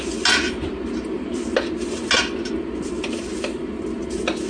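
Stainless steel measuring spoons on a ring clinking against each other and the rim of a stainless steel stockpot while dried chives are measured into it. A few scattered sharp clinks, the loudest about half a second in, over a steady low hum.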